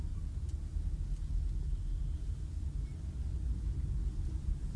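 Steady low rumble of road and engine noise inside a moving car's cabin, with a couple of faint clicks near the end.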